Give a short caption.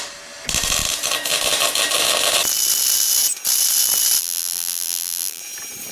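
MIG welding arc crackling on steel.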